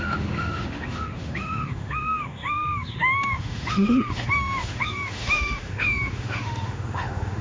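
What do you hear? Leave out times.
Puppies crying.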